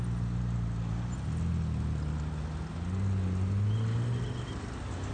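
McLaren GT's twin-turbo V8 idling, then rising in pitch and getting louder as the car pulls away at low speed, easing off again about four and a half seconds in.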